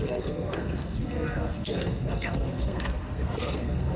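Person chewing a mouthful of rice and curry, heard as faint, scattered wet clicks and smacks.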